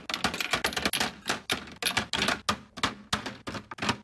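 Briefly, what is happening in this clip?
Glass and plastic foundation bottles clacking and clinking as they are handled, knocked together and set into a clear plastic organizer: a quick, irregular run of small knocks and taps with a few brief breaks.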